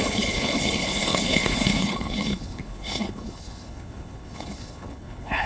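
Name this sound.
human breathing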